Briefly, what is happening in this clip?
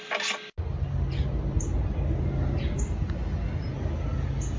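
Japanese hand plane (kanna) shaving wood, a rapid run of sharp strokes over a faint steady high tone.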